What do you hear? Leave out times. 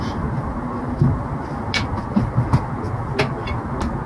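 About ten light, irregular clicks and taps over a low steady hum.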